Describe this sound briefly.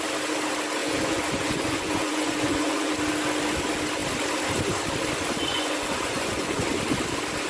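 Steady machine hum with one constant tone over an unsteady low rumble.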